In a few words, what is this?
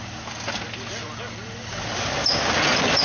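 jeep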